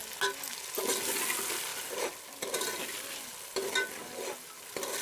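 Chopped capsicum, carrot and tomato sizzling in hot oil in a metal pot, stirred with a metal slotted spoon that clinks and scrapes against the pot several times.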